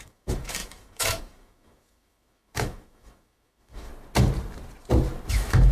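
Sports cards in hard plastic holders being handled and set down on a table mat: scattered light knocks, a pause of about a second, then several louder thunks in the last two seconds.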